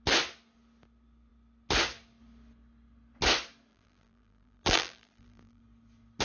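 Five shots from a Crosman 2240 .22 CO2 air gun built as a carbine with a 14.6-inch barrel, each a sharp short crack, fired evenly about a second and a half apart.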